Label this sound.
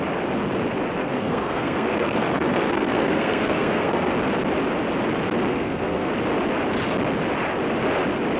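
electric motor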